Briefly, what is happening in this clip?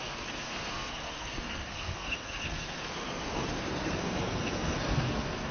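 Surf washing and breaking over boulders with wind on the shore. Over it comes a steady chatter of many short, high bird calls.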